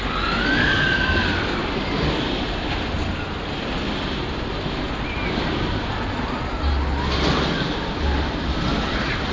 Berlin, Dircksenstr. - christmas fun fair rollercoaster
christmas market fun fair, small rollercoaster called Wilde Maus.
Berlin, Deutschland